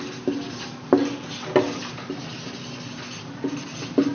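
Marker pen writing on a whiteboard: quiet, irregular taps and short scrapes of the felt tip as letters are formed, about eight strokes.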